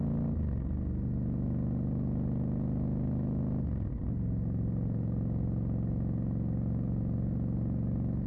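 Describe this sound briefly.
Triumph Scrambler 1200 XC's 1200 cc parallel-twin engine on the move, heard raw from the rider's position. It pulls steadily with short breaks at upshifts.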